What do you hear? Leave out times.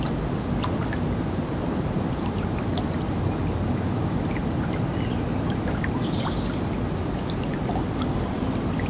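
Small waves lapping steadily on a pebble loch shore.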